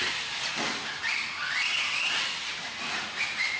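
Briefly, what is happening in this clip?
Team Associated SC10 4x4 RC short course truck's Novak 7.5 HV brushless motor whining, rising in pitch again and again as the truck accelerates and falling away as it lets off, over a steady hiss of tyres on the dirt track.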